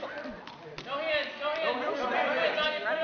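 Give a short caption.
High-pitched young children's voices chattering and calling.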